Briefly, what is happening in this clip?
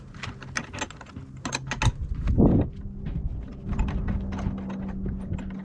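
Rapid, irregular clicks and knocks of a wood lathe's steel steady rest being handled and tightened, its roller wheels being set against the turned piece.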